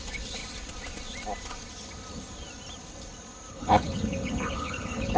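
Natural ambience: a steady high insect drone with scattered small bird chirps, and two short, loud animal calls, one about four seconds in and one about a second and a half later.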